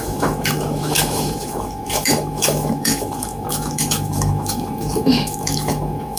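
A person chewing toasted garlic bread, with irregular sharp crunches and mouth clicks, over a faint steady hum.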